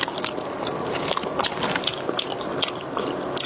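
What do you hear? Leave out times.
Close-miked chewing of French fries, a steady run of wet mouth clicks and smacks.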